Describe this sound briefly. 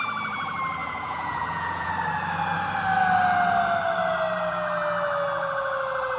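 Fire engine siren wailing.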